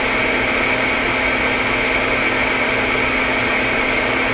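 Fume extractor fan running steadily, a constant hum with an even hiss over it.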